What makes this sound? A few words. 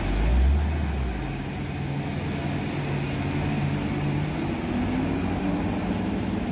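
truck engine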